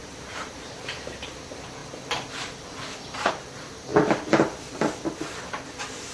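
Whiteboard eraser rubbing across a whiteboard in short wiping strokes, with faint scrapes and ticks; a cluster of louder soft knocks and handling noises comes about four seconds in.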